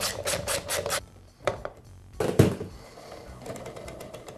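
Hex key working the screws that hold the magazine on a MAX roofing nailer, with metal scraping and rubbing against the tool. A quick run of about six scraping strokes comes first, then a knock near the middle, then fainter rubbing.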